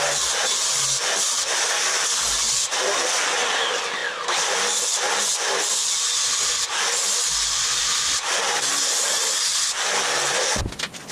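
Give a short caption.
Handheld angle grinder cutting through a steel chassis frame rail.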